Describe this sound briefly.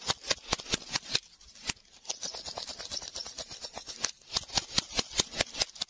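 Shiny plastic wrapper on a toy-and-lollipop ball crinkling and tearing as it is peeled off by hand, in dense runs of crackles.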